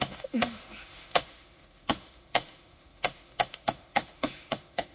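Dry twigs and bark cracking and snapping under a person climbing through a tree: a series of short, sharp clicks, irregularly spaced and coming faster over the last two seconds.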